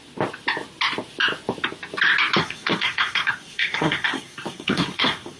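Marker writing being wiped off a whiteboard by hand: a quick run of short rubbing, scrubbing strokes, about three a second.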